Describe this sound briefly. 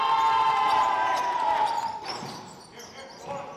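Basketball dribbled and bouncing on a hardwood gym court, with footsteps and knocks, echoing in the hall.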